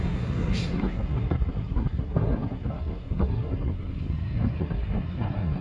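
Honda Vario 125 scooter's engine running at road speed while riding, with wind buffeting the microphone.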